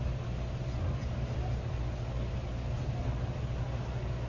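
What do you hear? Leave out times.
Steady low machine hum.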